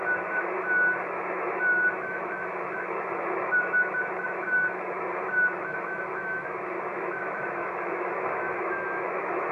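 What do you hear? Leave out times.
Morse code from a home-built one-transistor crystal transmitter with a large HC6 crystal, heard through an SDR receiver: a keyed beep sends dots and dashes over steady receiver hiss.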